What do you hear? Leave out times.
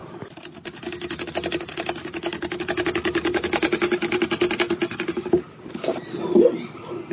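Pine chair-leg pieces and steel bolt hardware handled on a wooden workbench: scattered knocks and clicks of wood and metal.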